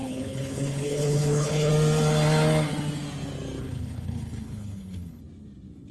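Kawasaki KFX50 youth ATV's small two-stroke engine running as the quad passes close by. It is loudest about two to three seconds in, then its pitch falls and it fades as it moves away.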